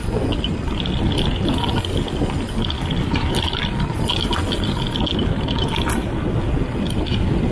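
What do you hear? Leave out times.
Mountain bike riding fast down a dirt singletrack: steady rumble of the tyres on the trail and wind on the microphone, with sharp clicks and rattles from the bike over bumps and roots.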